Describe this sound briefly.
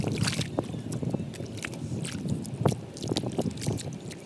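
Hands squelching and sloshing through wet mud and shallow muddy water.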